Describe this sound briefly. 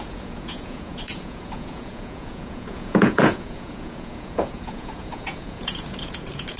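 Hobby side cutters snipping a clear plastic part off its sprue.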